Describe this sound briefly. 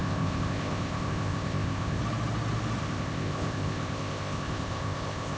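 Rebuilt Pratt & Whitney R-1830 fourteen-cylinder twin-row radial aircraft engine firing up and running loudly on a test stand, turning a four-blade propeller.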